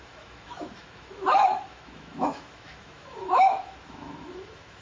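Small dog barking: four short barks about a second apart, the second and fourth the loudest.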